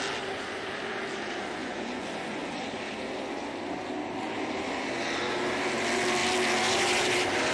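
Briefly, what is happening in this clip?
A pack of Sportsman-class stock cars racing around a short oval track, several engines running at once at racing speed. The sound swells louder each time the field comes past and eases off between passes.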